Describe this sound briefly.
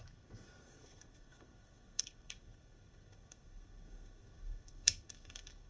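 Scattered small metallic clicks and taps from a brass Sargent XC lock cylinder, its key and loose parts being handled.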